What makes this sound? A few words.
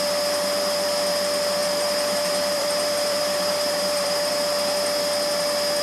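scroll saw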